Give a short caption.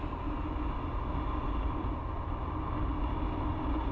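Motorcycle running at a steady pace under a strong low rumble.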